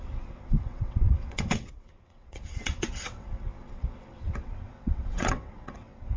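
Spring-loaded desoldering pump firing with sharp snaps as its plunger releases, sucking solder from the joints of a TV board's PTC thermistor. There are a few snaps, the loudest about one and a half seconds in, with low knocks of handling between them.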